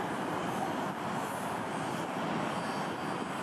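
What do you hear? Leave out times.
Jet noise from an Airbus A380-861's four Engine Alliance GP7200 turbofans on final approach, a steady rushing rumble that holds an even level.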